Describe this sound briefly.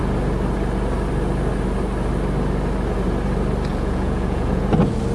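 A car's engine running steadily, heard from inside the vehicle as a low hum.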